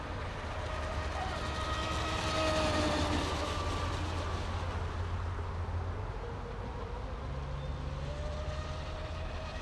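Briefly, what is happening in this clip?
Pro Boat UL-19 RC hydroplane running laps at speed on 4S power: a steady electric motor whine with the hiss of the hull and spray.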